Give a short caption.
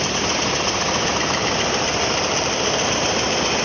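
Mini excavator breaking up reinforced concrete: continuous rapid hammering over the running diesel engine, a steady demolition din with no pauses.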